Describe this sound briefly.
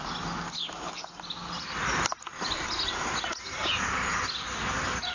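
Near-quiet outdoor ambience with small birds chirping faintly in the background.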